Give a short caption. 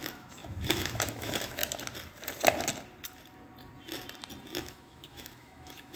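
A woman biting and chewing a chunk of dry grey clay close to the microphone.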